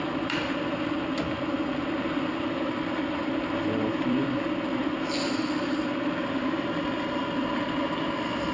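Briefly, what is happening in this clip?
Standard Modern 1333 gear-head lathe running with its spindle turning: a steady hum from the headstock gears and its 3 hp three-phase motor, with a faint whine.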